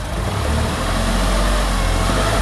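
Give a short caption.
Tata Tigor's three-cylinder engine revved while stationary, heard from inside the cabin.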